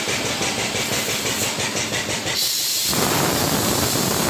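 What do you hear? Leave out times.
Power unit of a hydraulic truck-tyre changer running with a steady, even pulse.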